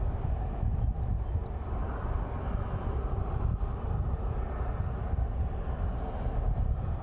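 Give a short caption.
Airbus A321neo airliner's turbofan engines running as the jet rolls slowly along the runway: a steady, loud rumble with a faint steady tone in it.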